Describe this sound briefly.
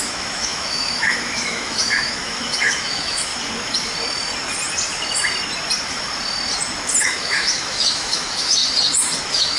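Birds chirping with many short, quick calls, over a steady fast-pulsing insect trill, like a cricket: a natural woodland ambience.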